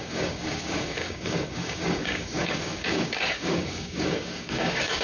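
Screwdriver turning screws out of the plastic motor base of a Cosmos CB 802 blender: faint scraping and rubbing with small clicks as the tool and housing are handled, and two sharper clicks near the end.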